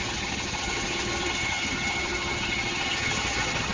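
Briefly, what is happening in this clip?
Homemade bandsaw mill ripping a teak log, the blade cutting through the wood with a steady rasp over the machine's running motor.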